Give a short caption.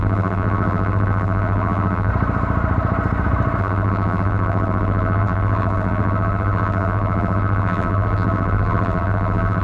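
Sailboat's engine motoring slowly under way.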